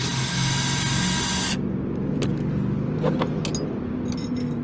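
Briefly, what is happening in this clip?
Hand-tool work on a steel rail: clicks, knocks and scraping as a tap wrench is worked.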